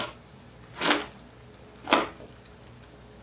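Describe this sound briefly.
Chewing tanghulu.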